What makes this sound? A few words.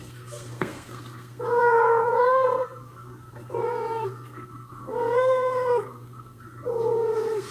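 cat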